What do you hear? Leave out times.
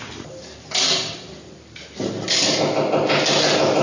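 Scraping, rubbing and light knocks from a plastic edge-banding strip and a laminated board being handled, over a steady low hum.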